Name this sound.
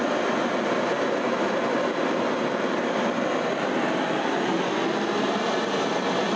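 blowtorch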